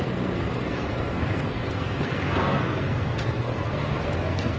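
A steady low engine drone, with a few faint metallic clicks as a timing chain is fed onto its sprockets.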